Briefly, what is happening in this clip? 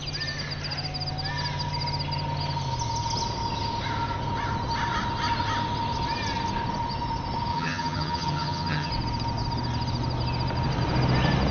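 Suspense-score drone.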